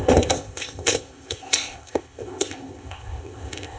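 Irregular light clicks and taps from the joints and fittings of a spring-loaded overhead phone bracket arm as it is moved into a new position, thickest in the first few seconds.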